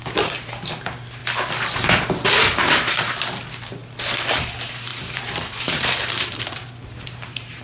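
Pages of a ring binder being leafed through by hand: a series of paper rustles, the loudest about two and a half seconds in.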